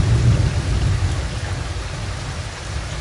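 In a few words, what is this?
thunder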